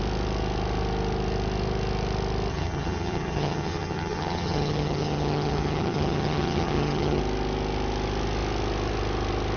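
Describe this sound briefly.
Gasoline engine of a 1987 Maulding Model 680 asphalt paver running steadily, its pitch wavering only slightly.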